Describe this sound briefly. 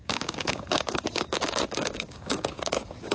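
Camping gear being handled: a few sharp clicks and knocks.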